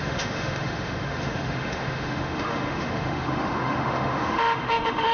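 A heavy engine running steadily, then a horn sounding in a few short blasts close to the end.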